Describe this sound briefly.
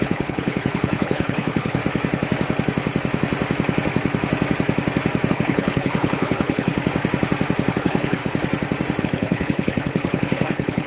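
Large engine-driven circular saw running steadily while its blade rips sengon (albasia) planks lengthwise, the engine hum and the cutting noise going on without a break.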